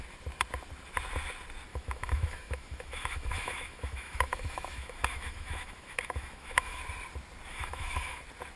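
Skis running through deep powder snow, a rushing swish, with wind buffeting the action camera's microphone and scattered sharp clicks and knocks.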